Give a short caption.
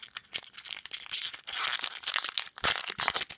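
Foil wrapper of an Upper Deck hockey card pack being torn open and crinkled by hand.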